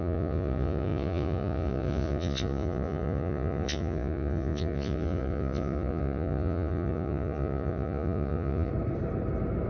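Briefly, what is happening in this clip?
Steady low rumble of outdoor background noise with a faint steady whine above it, broken by a few sharp clicks.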